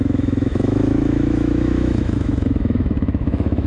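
Honda XR600R's air-cooled single-cylinder four-stroke engine running at low revs as the bike rolls slowly, its firing pulses steady, with a brief break in the note about three quarters of a second in and the note easing off after about two seconds.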